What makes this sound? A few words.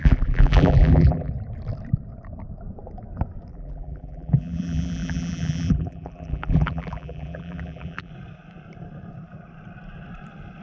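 scuba regulator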